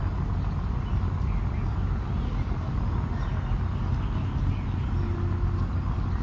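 Steady outdoor city ambience: a low rumble of distant road traffic with faint bird chirps.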